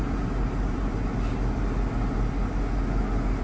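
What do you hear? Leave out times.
JCB Fastrac tractor's diesel engine running steadily, heard from inside the cab as it drives through floodwater.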